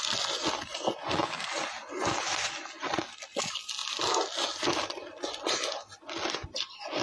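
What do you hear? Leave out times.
Ice coated in matcha powder being bitten and chewed.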